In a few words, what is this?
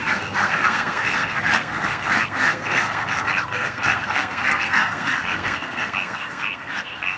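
duck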